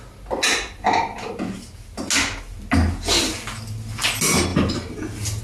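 Clunks and clicks of a small metal crank being handled and fitted into the router lift of a workshop router table: about seven separate knocks, the loudest at the very start and about four and a half seconds in.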